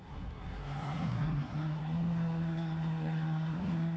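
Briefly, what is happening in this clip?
A car engine running at steady revs after a brief silence.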